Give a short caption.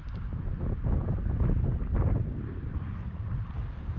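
Wind buffeting the camera microphone: a low, uneven rumble that swells and eases.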